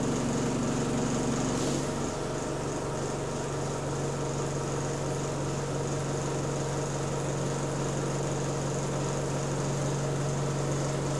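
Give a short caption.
Diesel engine of the GAL SE62 single-deck bus heard from inside the saloon, a steady droning moan while the bus drives.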